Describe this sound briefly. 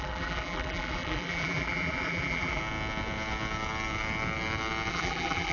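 Yamaha RX-King 135's two-stroke single-cylinder engine running under way at cruising speed, its pitch easing slowly downward.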